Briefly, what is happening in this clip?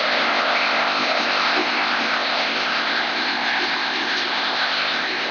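Multi-crop thresher running steadily while threshing maize: a loud, even rushing noise of the machine and grain, with no breaks or changes.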